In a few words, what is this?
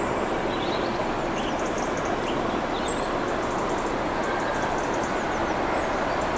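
birds, train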